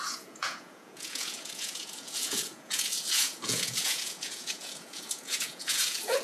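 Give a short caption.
Kitchen knife clicking and scraping as it cuts along a fish's bones on a wooden cutting board, in irregular sharp ticks.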